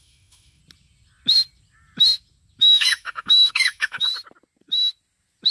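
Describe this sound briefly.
Irani teetar (partridge) calling.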